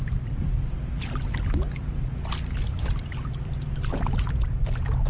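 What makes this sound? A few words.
fish splashing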